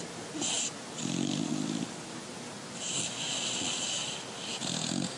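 Pit bull puppy snoring faintly in her sleep: a few slow breaths, some a low rasp and others a wheezy hiss.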